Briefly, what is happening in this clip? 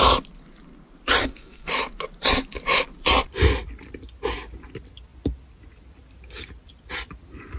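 A person eating noodles.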